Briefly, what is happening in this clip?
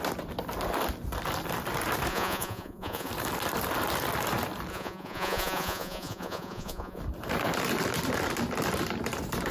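Irregular crinkling and rustling of something being handled, with scattered small clicks and knocks.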